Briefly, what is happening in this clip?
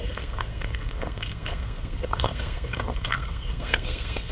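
A person biting into and chewing a Burger King ham, egg and cheese breakfast sandwich close to the microphone: many small mouth clicks and crunches over a steady low rumble.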